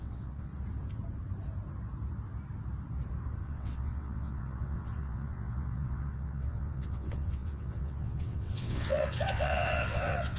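A rooster crows once, about eight and a half seconds in, a single call lasting a second and a half or so, over a steady low rumble.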